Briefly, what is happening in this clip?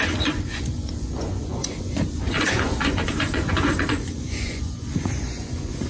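Scattered light clicks and knocks.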